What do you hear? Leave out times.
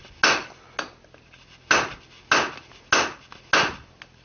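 Blacksmith's hand hammer striking glowing-hot steel held in tongs on the anvil.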